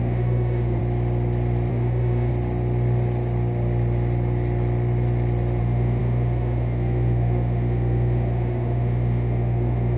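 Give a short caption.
Small motorboat's engine running steadily at an even cruising speed, a constant low drone.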